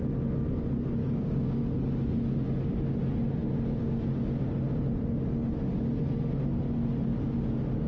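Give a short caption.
Motorboat engines running steadily at speed, a constant low drone over the rush of water from the wake.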